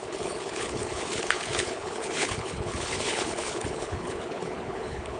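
Plastic bubble wrap rustling and crackling as hands pull it off a jar, with many small crinkles.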